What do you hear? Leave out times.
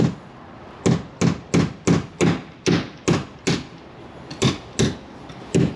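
Hammer driving nails into wood siding: about sixteen sharp strikes in quick runs of two to five, with short pauses between the runs.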